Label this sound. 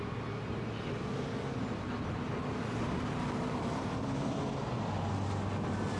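vehicle engine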